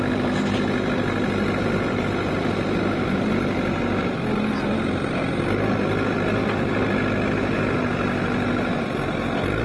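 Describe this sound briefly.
JCB 3DX backhoe loader's diesel engine running under load, its note rising and falling as the machine drives and works its front loader.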